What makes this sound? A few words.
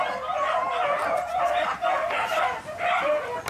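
dog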